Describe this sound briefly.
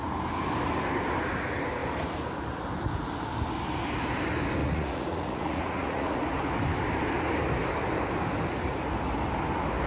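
Steady outdoor noise of road traffic, with a few brief knocks or clicks.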